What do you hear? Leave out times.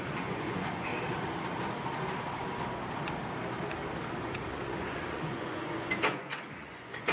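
Rousselle No. 2 15-ton OBI mechanical punch press running with its motor and flywheel turning, a steady, quiet mechanical hum.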